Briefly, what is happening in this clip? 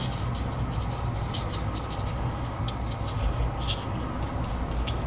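Paintbrush stroking and dabbing on watercolour paper: faint, short scratchy strokes in irregular runs.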